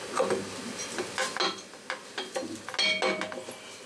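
Metal parts at the gearcase of a Seagull outboard clinking and clanking as they are handled and fitted by hand: a run of sharp knocks, with a brief metallic ring about three seconds in.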